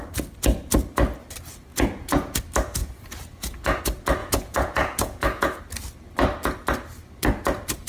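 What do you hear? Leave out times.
Kitchen knife chopping red onion and cilantro on a wooden cutting board, mincing it fine.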